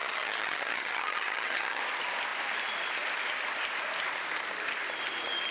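Audience applauding steadily, with one person clapping close by.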